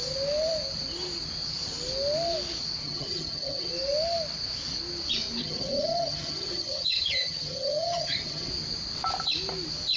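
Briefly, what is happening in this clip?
Forest animal chorus: a steady high-pitched insect drone.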